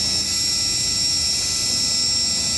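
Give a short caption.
Shimano ForceMaster electric fishing reel's motor whining at a steady pitch as it winds in a hooked fish.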